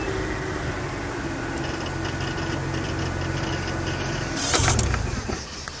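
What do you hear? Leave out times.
Game-drive vehicle's engine running at low speed.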